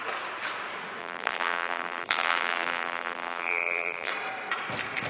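Ice hockey play in a rink: sticks and puck clacking sharply on the ice and boards over a steady wash of skates and voices, with a referee's whistle blowing once, briefly, about three and a half seconds in to stop play at the net. The sound cuts off suddenly near the end.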